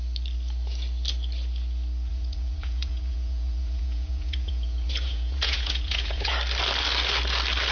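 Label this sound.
paper wrapper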